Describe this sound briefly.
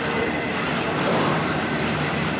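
Double-stack intermodal freight cars rolling past at close range.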